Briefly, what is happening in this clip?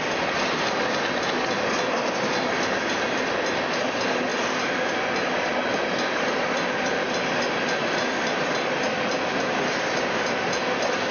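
Covered hopper cars of a freight train rolling past: steady, loud noise of steel wheels running on the rails.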